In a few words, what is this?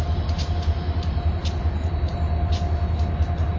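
diesel locomotive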